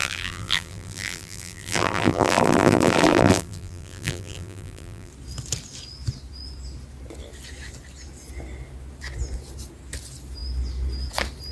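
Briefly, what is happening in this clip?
Dry grass rustling and tearing close up as mushrooms are cut free with a pocket knife.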